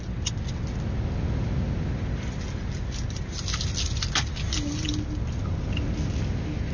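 Crinkly plastic wrapper of a triangle kimbap being handled and pulled open: a run of small crackles and clicks, busiest in the middle with one sharper click, over a steady low rumble.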